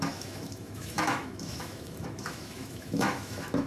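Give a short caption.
Hands tossing potato wedges and green beans in an oily marinade in a stainless steel bowl: soft wet squishing and rustling, with a few louder knocks of vegetables against the bowl.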